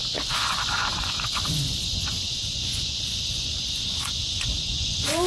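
Steady high-pitched chorus of insects, typical of crickets, with a few faint clicks and a short pitched call near the end.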